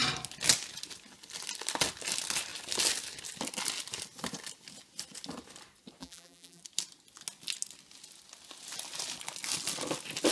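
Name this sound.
plastic packaging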